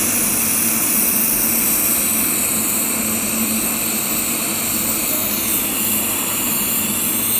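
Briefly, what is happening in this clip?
TIG welding arc burning on a stainless steel pipe root pass.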